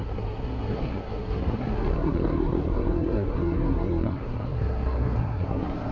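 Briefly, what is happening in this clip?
Motorcycle engine running on the move, under a steady rumble of wind and road noise.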